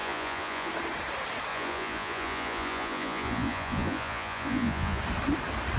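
Small sea waves washing in over a shallow sandy shore, a steady hiss of surf. From about three and a half seconds in, gusts of wind buffet the microphone with an irregular low rumble.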